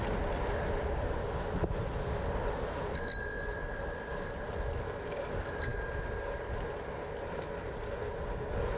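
A bicycle bell rung twice, about two and a half seconds apart, each ring fading over about a second, over steady wind and rolling noise from the ride.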